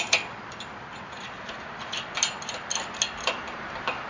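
A scatter of light clicks and taps as a gate hinge clamp is fitted and fastened onto the galvanized pipe frame of a chain-link gate.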